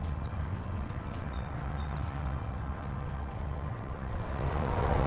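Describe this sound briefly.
Open-air ambience with a steady low rumble.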